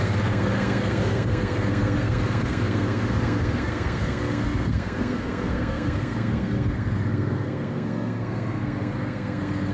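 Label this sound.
engine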